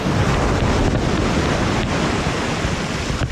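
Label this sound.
surf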